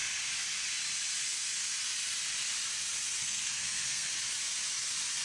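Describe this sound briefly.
Norfolk and Western 611, a J-class 4-8-4 steam locomotive, sounding its chime whistle in four blasts: long, long, short, long, the grade-crossing signal. A steady loud hiss runs under it.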